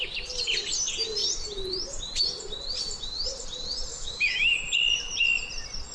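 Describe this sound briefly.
Small songbirds chirping and calling.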